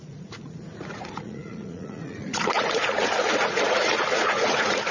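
A hand splashing and churning water in a washing tub to scrub a muddy toy. The splashing starts suddenly about halfway through, after a quieter stretch with a few faint knocks.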